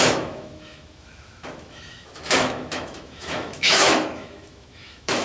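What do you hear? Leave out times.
Cordless driver with a quarter-inch nut-driver bit spinning out sheet-metal screws from a dryer's cabinet panel, in several short bursts.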